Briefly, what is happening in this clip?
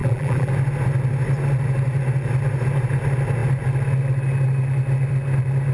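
Wakesurf boat's inboard engine running steadily under load, a loud low drone, over the rushing of the churned-up wake water.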